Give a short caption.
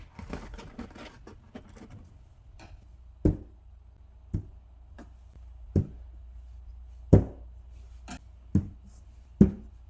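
Glass spice jars, plastic containers and dishes being set down one after another in a kitchen drawer: irregular sharp knocks and clinks, some twenty in all, over a faint steady low hum.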